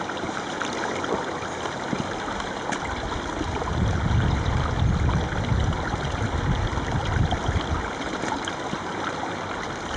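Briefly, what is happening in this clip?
Shallow desert creek trickling and gurgling faintly over rocks.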